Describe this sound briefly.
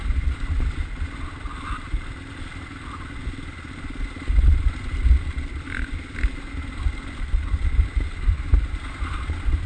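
Off-road motorcycle running along a rough dirt trail.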